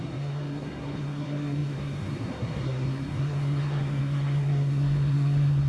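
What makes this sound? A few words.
car engine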